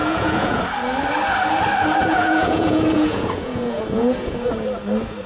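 BMW E30 sliding in a drift, its engine at high revs with the tyres squealing and hissing on the tarmac. About three seconds in the tyre noise eases and the engine revs rise and fall several times.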